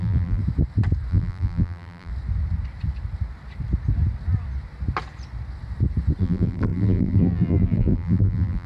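Wind buffeting the microphone in irregular, low rumbling gusts, with a few sharp knocks.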